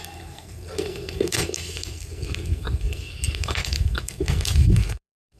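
A person biting into and chewing charcoal-roasted corn on the cob: a run of small crunches and clicks that get busier toward the end and cut off suddenly.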